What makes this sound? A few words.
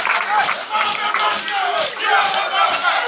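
dance troupe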